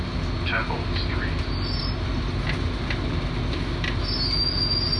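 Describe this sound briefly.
Inside an MBTA RTS transit bus: the engine runs with a steady low rumble, and the body gives short squeaks and rattles.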